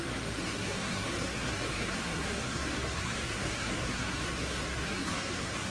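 Steady, even rushing noise of koi pond water and pumps, with a thin high hum running through it.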